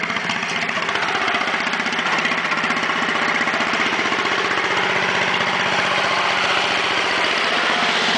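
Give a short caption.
Small garden-tractor engine of a Wheel Horse garden tractor running steadily.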